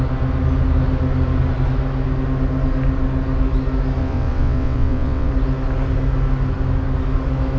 shusui-tei, Imperial Palace, Kyoto - autumn sounds